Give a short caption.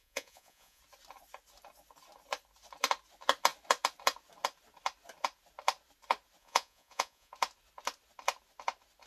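Screwdriver driving the fixing screw into the handle joint of a Swan SC15834N upright vacuum: a few scattered clicks.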